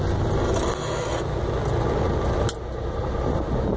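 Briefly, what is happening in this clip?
Semi truck's diesel engine running at low speed, a steady low rumble heard inside the cab in stop-and-go traffic.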